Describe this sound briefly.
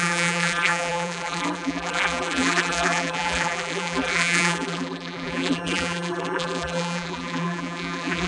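Monster truck engines revving hard and running under load on a dirt track, the pitch rising and falling again and again as the throttle is worked.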